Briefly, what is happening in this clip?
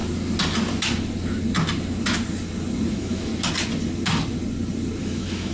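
Scattered single clicks of keys being pressed on a computer keyboard, a few at a time with pauses between, over a steady low hum.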